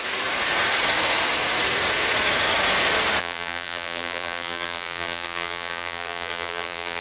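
Steady rushing machinery noise with no clear tone, growing louder about half a second in.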